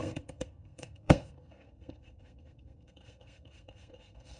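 Handling noise: rubbing and a few clicks, with one sharp knock about a second in, then faint scratchy ticking.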